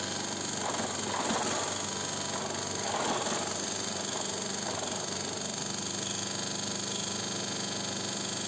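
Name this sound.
shredder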